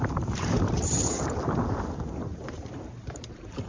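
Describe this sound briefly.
Wind on the microphone and choppy water washing against a small fishing boat's hull.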